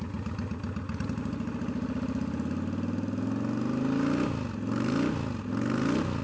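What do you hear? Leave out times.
2005 Honda Shadow Aero 750's V-twin engine running through a Cobra aftermarket exhaust, idling steadily.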